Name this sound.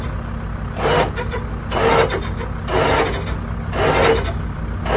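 winch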